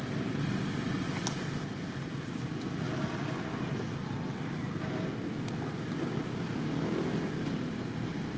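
Steady low outdoor background rumble with no clear source, with two faint ticks about one and a half and five and a half seconds in.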